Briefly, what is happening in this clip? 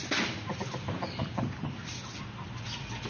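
Chickens clucking softly while pecking grain off concrete.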